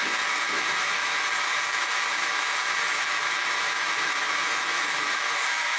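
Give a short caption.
A few clicks.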